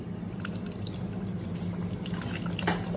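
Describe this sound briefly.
Juice running and dripping from a lever-arm citrus press into a plastic jug over a steady low hum with small clicks.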